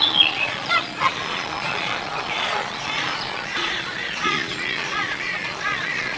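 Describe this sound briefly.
A grey heron colony calling.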